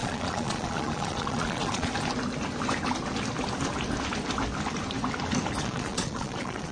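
Curry gravy simmering in a kadhai, bubbling with a steady scatter of small pops.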